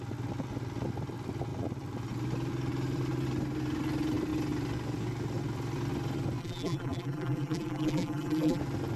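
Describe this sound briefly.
Royal Enfield Himalayan's 411 cc single-cylinder engine running steadily under way on the move, heard from the rider's seat.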